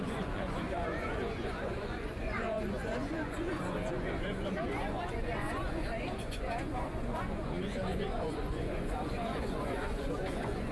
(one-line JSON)
{"title": "Viktualienmarkt, Munich - In the market", "date": "2014-05-10 12:27:00", "description": "In the market, holidays, Football fan", "latitude": "48.14", "longitude": "11.58", "altitude": "520", "timezone": "Europe/Berlin"}